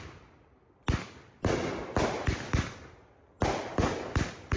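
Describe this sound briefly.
Aerial fireworks bursting overhead in rapid succession.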